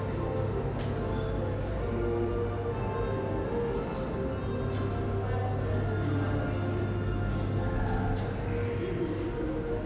Central Area, Cluj-Napoca, Rumänien - Cluj, cinema Florin Piersic, foyer
Inside the cinema foyer. The sounds of a christmas movie advertisment
and barsounds from the attached restaurant mixing up in the reverbing stone and glass architecture with a deep ventilaltion hum.
international city scapes - topographic field recordings and social ambiences